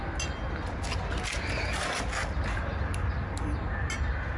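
Headlight-restoration steamer in use, its vapour nozzle passed over a plastic headlight lens. A steady low rumble with scattered faint clicks and crackles.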